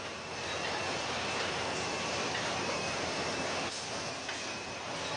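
Bottle packaging line running: conveyor and enclosed packing machines giving a loud, steady mechanical clatter with a faint steady whine.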